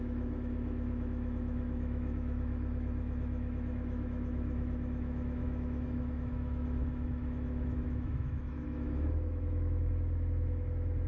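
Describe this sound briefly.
Narrowboat's diesel engine running steadily at low revs.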